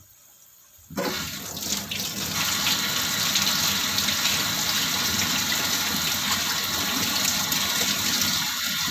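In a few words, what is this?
water tap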